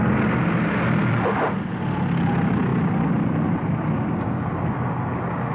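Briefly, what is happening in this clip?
Lockheed P-38 Lightning's twin Allison V-12 engines running throttled back during the landing rollout, a steady low rumble.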